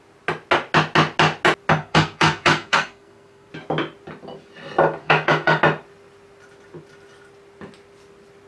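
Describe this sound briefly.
Mallet blows on a chisel chopping a mortise in oak: one knock.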